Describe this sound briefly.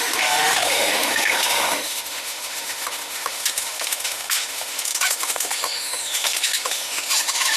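Hand peeler scraping and shredding a firm green vegetable over a plastic colander: a run of quick, irregular scraping strokes and small clicks.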